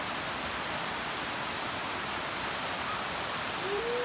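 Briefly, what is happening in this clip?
Steady rain falling in a continuous, even hiss.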